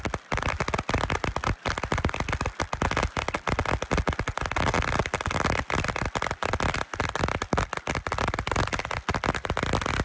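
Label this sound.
firecrackers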